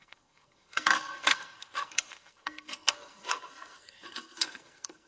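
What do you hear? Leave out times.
Metal clinks and scrapes of a Rockwell 368 circular saw's aluminium lower blade guard and its return spring being worked by hand onto the saw's housing.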